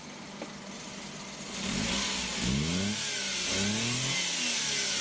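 Suzuki F6A three-cylinder engine idling, then revved in three or four quick throttle blips from about two seconds in, the pitch rising and dropping back each time before it settles to idle. It is running on a freshly fitted fuel filter, replaced because a clogged filter kept making the engine stall.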